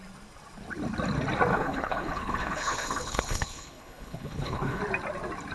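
Scuba diver's exhaled air bubbling out of the regulator, heard underwater, in two long rushes with a couple of low knocks between them.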